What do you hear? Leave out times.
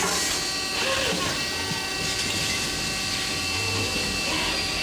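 Running noise from an in-mould-labelling robot working an injection moulding machine.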